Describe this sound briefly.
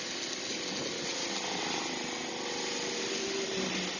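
Angle grinder with an abrasive disc running steadily while grinding a small bent steel part.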